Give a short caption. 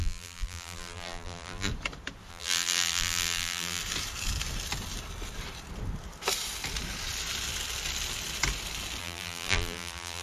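Spirit stove burning under a pan of frying crêpe batter.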